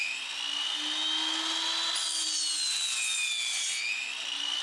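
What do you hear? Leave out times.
Benchtop table saw running and cutting through hardbound encyclopedia books. The motor's whine sags in pitch each time the blade bites into the paper, several times over, and picks back up as each cut clears.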